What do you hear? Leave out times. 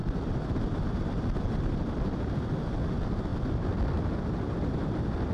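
Wind rushing over the microphone of a camera mounted on a moving motorcycle, with the motorcycle's engine and road noise running underneath at cruising speed. The rush stays steady throughout.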